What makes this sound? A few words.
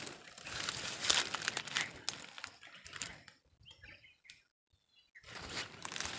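footsteps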